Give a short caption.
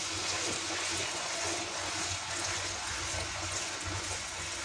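Poori deep-frying in hot oil in a steel kadai: a steady sizzle and bubble of oil around the dough.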